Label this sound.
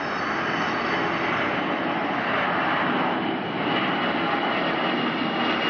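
jet airliner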